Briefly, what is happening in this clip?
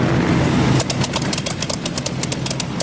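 Vintage propeller warbird piston engines.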